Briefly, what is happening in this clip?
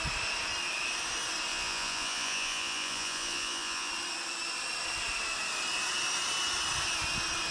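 Zephyr Mini Cine V5 cinewhoop drone's motors and ducted propellers whining steadily in flight, the pitch wavering up and down with throttle changes.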